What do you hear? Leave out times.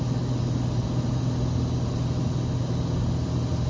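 Cessna 180's six-cylinder piston engine and propeller running steadily, heard from inside the cabin as a constant low hum.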